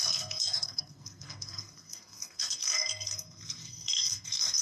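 Gold and silver necklace chains clinking and jingling as they are handled, in three short bursts: at the start, about midway and near the end.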